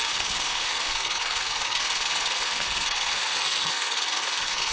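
Film projector running, a steady even mechanical noise with no pitch to it.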